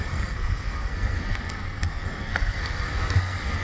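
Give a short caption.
Wind buffeting a ski camera's microphone on a downhill run, with the hiss of skis sliding over the snow.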